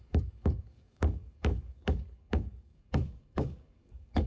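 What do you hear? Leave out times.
Claw hammer driving roofing nails through rolled asphalt roofing along the drip edge.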